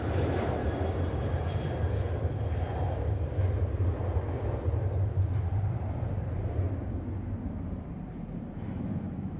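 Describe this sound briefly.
Jet engines of a Boeing 767-300 freighter on final approach: a steady high whine over a low rumble.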